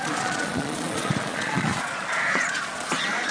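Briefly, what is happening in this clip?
Birds calling over and over in short arched cries, with light crackling from the wood fire under the grill.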